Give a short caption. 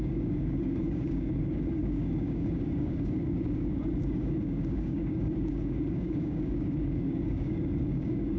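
Steady cabin roar of a Boeing 737-800 airliner during descent, heard from a window seat: CFM56 engine and airflow noise, a deep even rumble with a faint steady whine above it.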